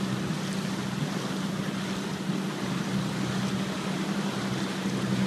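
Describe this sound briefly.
A boat's engine running with a steady drone, under a haze of wind and water noise.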